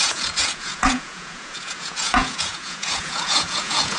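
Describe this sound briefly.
Short rasping strokes of a bow saw and wood rubbing on a wooden pole.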